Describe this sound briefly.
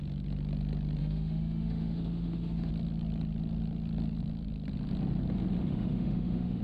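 Piston aero engine of a light propeller aircraft running with a steady low drone.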